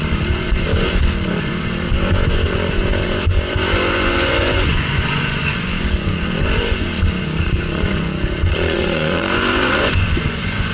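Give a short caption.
Dirt bike engine revving up and down as it is ridden along a rough wooded trail, with frequent knocks and clatter from the bumps.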